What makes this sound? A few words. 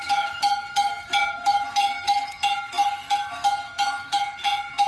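cowbell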